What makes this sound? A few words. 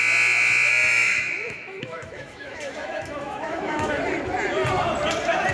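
buzzer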